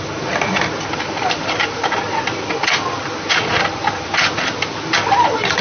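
Small plastic parts of a Bandai steam road roller model kit clicking irregularly as its crank, piston rods and gears are worked by hand. The sharpest click comes about three seconds in.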